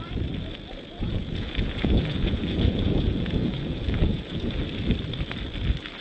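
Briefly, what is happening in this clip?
A mountain bike ridden along a dirt trail: rumbling tyre and wind noise with the rattle of the bike over bumps, swelling and easing with speed.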